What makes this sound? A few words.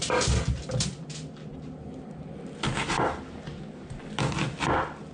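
knife chopping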